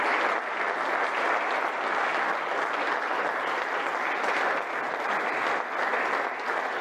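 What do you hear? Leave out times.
Sustained applause from a roomful of people clapping steadily, without a break.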